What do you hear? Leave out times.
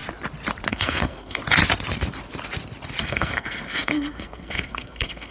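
A sheet of paper being folded and creased by hand, with irregular crinkles and sharp rustles.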